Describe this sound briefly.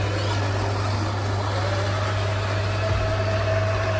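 Traxxas TRX-6 Mercedes G63 6x6 RC crawler driving across a smooth stone floor.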